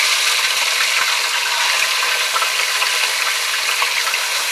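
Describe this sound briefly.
Raw chicken pieces sizzling and spattering in hot oil in a pressure cooker as they go in, with scattered small pops.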